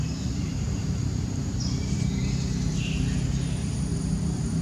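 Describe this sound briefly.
Outdoor ambience.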